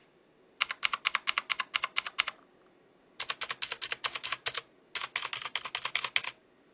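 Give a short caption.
Typing on a Pictek full-size mechanical keyboard with clicky, tactile Content blue switches: a dense run of sharp key clicks in quick bursts, broken by several brief pauses.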